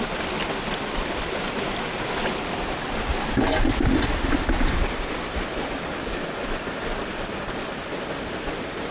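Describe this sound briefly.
Shallow rocky stream running over stones with a steady rush.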